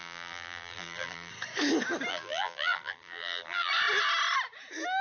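People laughing hard in quick, high-pitched bursts after a shout, with a loud shriek about halfway through and a long high-pitched cry near the end.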